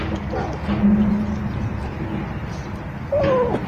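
Cats eating wet food from a plate, with faint chewing clicks, a low drawn-out call about a second in, and a short falling meow near the end.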